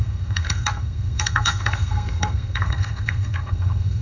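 Small wooden figures and pieces of a wooden Noah's ark set clicking and knocking lightly against each other and the ark as hands move them, in scattered taps with the loudest about one and a half seconds in. A steady low hum runs underneath.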